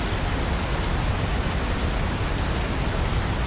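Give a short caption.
Heavy rain falling steadily: an even, unbroken hiss with a low rumble underneath.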